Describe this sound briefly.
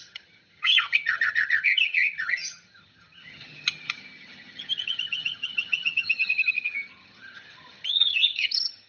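White-rumped shama (murai batu) singing in separate phrases of fast sliding whistles and rapid rattling 'ketrek' runs, with short pauses between phrases.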